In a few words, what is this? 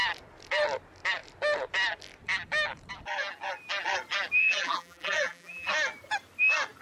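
goose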